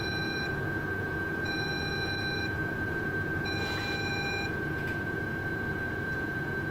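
Small loudspeaker beeping the Morse code letter D from an FPGA Morse code encoder. A long beep ends just under half a second in, then two shorter beeps of about a second each follow with about a second between them, and another beep starts near the end.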